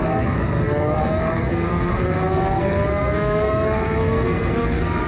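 Seagate ST-225 hard drive spinning up at power-on: a faint whine that climbs slowly in pitch, over a steady low hum from the power supply and its fan.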